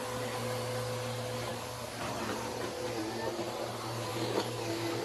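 Corded upright vacuum cleaner running with a steady motor hum and airflow whoosh as it is pushed over a hard floor. There is a brief knock about four and a half seconds in.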